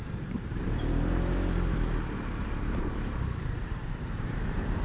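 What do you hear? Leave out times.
Rusi RFI175 scooter's engine running with low rumble while riding slowly in traffic.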